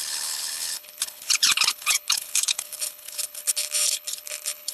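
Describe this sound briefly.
Hand tools working wood: quick strokes of a small hand saw and a file trimming a glued wooden dowel plug flush in a drill's wooden handle.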